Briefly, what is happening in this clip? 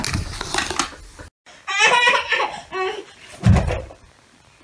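A baby's babbling and laughing voices.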